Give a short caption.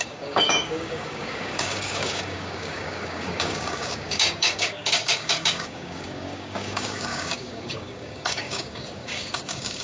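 Stick (shielded metal arc) welding on a steel swing arm: the electrode arc hissing and crackling steadily, with clusters of sharp spitting pops.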